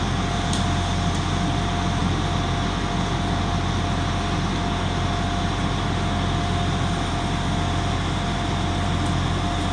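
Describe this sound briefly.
Transport for Wales Class 175 diesel multiple unit idling at the platform: a steady low diesel hum with a constant thin tone over it.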